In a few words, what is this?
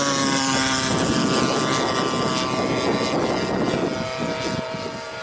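model airplane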